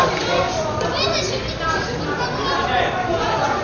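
Overlapping voices of young rugby players and people at the pitchside, shouting and chattering, with one high-pitched call about a second in.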